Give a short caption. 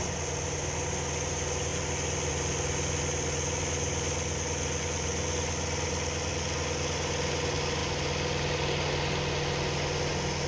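Sea Fury T20's piston engine running steadily in flight, heard from inside the cockpit.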